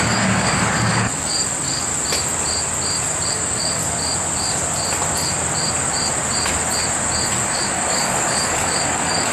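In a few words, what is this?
cricket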